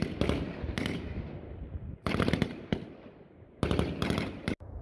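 Rifle fire on an outdoor firing range: several shots in quick succession from more than one firing point, coming in about four clusters a second or so apart, each shot echoing.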